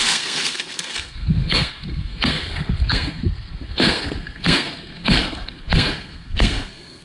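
Hatchet chopping a fresh-cut green sapling near its fork: a brief rustle, then about eight sharp blows, one every two-thirds of a second or so.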